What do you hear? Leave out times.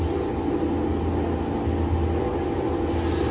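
New York City subway train running in the station, with a steady mechanical hum of held tones and a level that rises slightly as it goes.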